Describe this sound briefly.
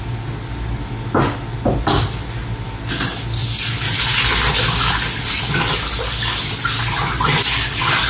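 A few sharp knocks of a knife chopping fish on a plastic cutting board.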